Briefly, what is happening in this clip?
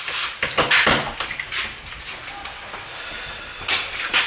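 Irregular clicks and knocks of small tools and parts being handled at a workbench.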